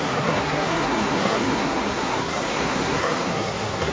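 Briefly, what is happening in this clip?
Ocean surf breaking and washing up a sandy beach.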